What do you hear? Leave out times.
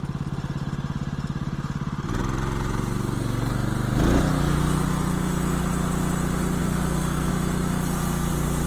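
Norwood LM29 band sawmill's gas engine idling.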